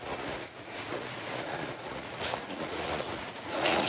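Thin Bible pages rustling as they are leafed through to a passage, over a low steady hum.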